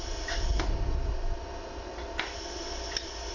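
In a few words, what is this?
laser welder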